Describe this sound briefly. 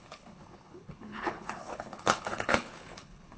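Scissors cutting through packing tape on a cardboard box: irregular stretches of scraping and rustling of tape and cardboard, with a few sharp clicks.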